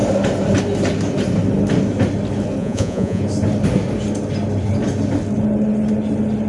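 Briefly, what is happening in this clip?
Inside a moving electric commuter train: a steady running rumble and hum, with short sharp clicks from the wheels passing over rail joints and points.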